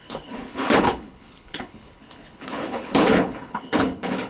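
Pans knocking and clattering in a stove's bottom storage drawer as a baby rummages through them: a handful of separate knocks, the loudest about a second in and about three seconds in.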